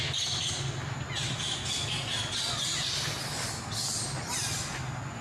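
A young macaque's shrill, hoarse squealing cries, about five in a row, some falling in pitch, over a steady low hum.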